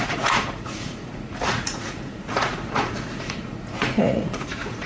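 Plastic protective film on a diamond painting canvas rustling and crinkling under the hands as it is lifted and smoothed, in a few short, faint rustles about a second apart.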